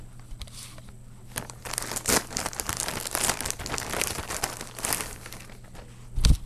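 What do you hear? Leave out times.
White plastic mailer bag crinkling and rustling in irregular bursts as it is handled and opened.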